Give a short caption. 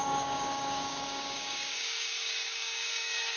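Bandsaw running steadily and cutting through a thick end-grain hardwood butcher block, the motor tone held under the hiss of the blade in the wood.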